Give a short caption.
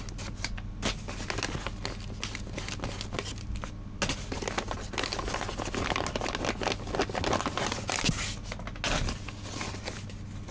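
Paper crinkling and tearing as handmade paper blind bags are unwrapped by hand.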